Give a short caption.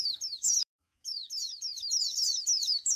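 A large flock of caged white-eyes (pleci) chirping and twittering together in a dense, high-pitched chorus.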